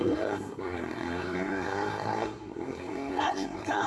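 A woman's voice making wordless sounds: a drawn-out vocal sound for a second or two, then two short sliding calls near the end.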